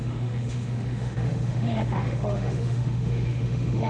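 Busy restaurant room: a steady low hum runs under the room noise, with diners' voices in the background about halfway through.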